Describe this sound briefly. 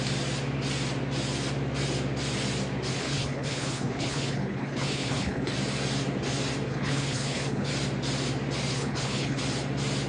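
Aerosol spray-paint can hissing in short, rapid bursts as paint goes onto a wheel rim.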